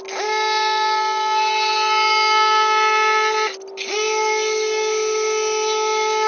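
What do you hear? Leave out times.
Milwaukee 15mm random orbital polisher running with a cutting pad and compound, buffing oxidation out of dull truck paint.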